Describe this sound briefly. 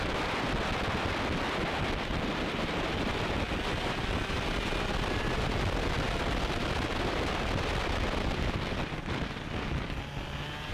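125cc two-stroke kart engine running hard at racing speed, loud and distorted with wind buffeting the microphone.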